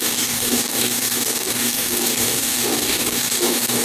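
Sliced onions sizzling in hot oil in a nonstick frying pan: a steady hiss dotted with small crackles and pops.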